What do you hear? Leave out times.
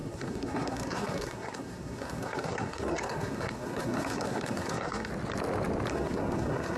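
Giant Talon 3 hardtail mountain bike ridden along a rough trail: steady tyre noise on the dirt with frequent rattles and clacks from the bike over bumps.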